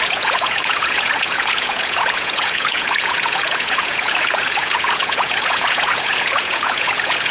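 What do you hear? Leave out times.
Garden pond water feature running: water spilling from a small upper basin into the pond and a bubbler fountain splashing, a steady trickling and splashing.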